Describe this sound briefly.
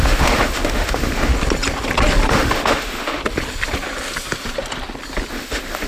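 Mountain bike descending rocky singletrack at speed: tyres crunching over rocks and dirt with constant small knocks and rattles from the bike, over a steady low rumble of wind on the microphone.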